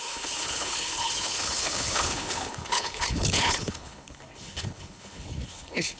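Permobil C300 powerchair's F3 drive motors, on a 120 amp controller turned all the way up, whining under heavy load as the chair drives across grass. About three seconds in comes a loud clattering crash as the chair tips over, followed by scattered knocks and rustling.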